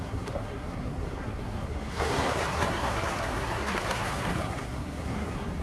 成功漁港, Chenggong Township - the waves
Standing on the quayside, Sound of the waves, The weather is very hot
Zoom H2n MS +XY